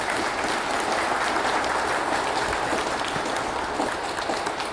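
Audience applauding: many hand claps blending into a steady patter that begins to die down near the end.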